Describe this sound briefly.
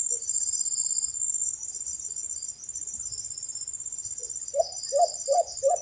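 Steady high-pitched shrilling of insects.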